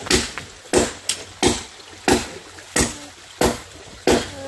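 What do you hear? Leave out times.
Wood being chopped by hand with a blade on a felled tree trunk.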